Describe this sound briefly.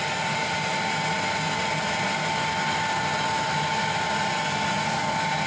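Handheld heat gun running steadily, its fan blowing with a steady whine over the rush of air, heating a CRT's bonded safety lens to soften the PVA bond before the lens is lifted off.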